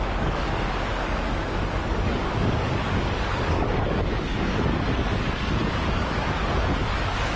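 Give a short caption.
Floodwater rushing and splashing against a car as it wades through a flooded road, a steady churning wash, with wind buffeting the microphone.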